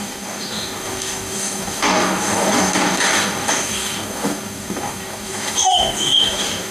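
Four-week-old Leonberger puppies whimpering, with a short falling cry and a run of thin, high, broken whines in the second half. There is a rustle about two seconds in.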